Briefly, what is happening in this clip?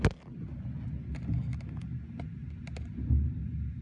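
Thunder: a few sharp cracks.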